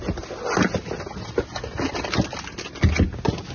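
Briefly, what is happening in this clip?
Handling noise from unpacking small parts on a workbench: irregular light clicks and knocks with paper and plastic packaging being handled.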